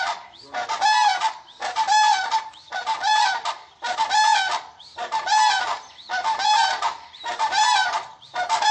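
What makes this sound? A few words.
crane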